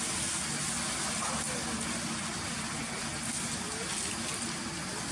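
A steady low hum over a hiss of background noise, with faint voices over it.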